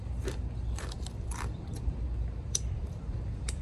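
A person chewing a crunchy tortilla chip: scattered, irregular small crunches and mouth clicks.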